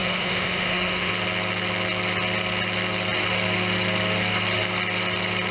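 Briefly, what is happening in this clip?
Aerochute powered-parachute microlight's engine and propeller running steadily in cruise, heard close up from the pilot's seat.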